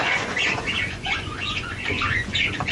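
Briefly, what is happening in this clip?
A broody hen shuffling and scratching in the dry nest litter as she settles down onto her eggs, with faint, scattered high chirps.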